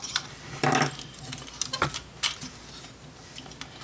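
Hard plastic parts of a Transformers figure and its upgrade kit clicking and clacking as they are handled and pegged together. A louder cluster of clacks comes about a second in, then single clicks around two seconds in.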